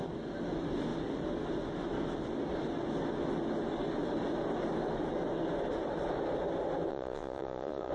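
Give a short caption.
Buenos Aires Subte Line C subway train heard from inside the carriage, running through the tunnel with a loud, steady rumble of wheels on rails.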